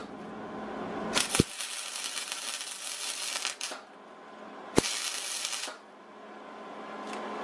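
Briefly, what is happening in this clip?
Wire-feed welder tack-welding a steel gas-tank bracket.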